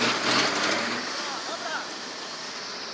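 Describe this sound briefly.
Off-road 4x4 engine revving hard as it drives through mud, its pitch rising and falling in two loud surges.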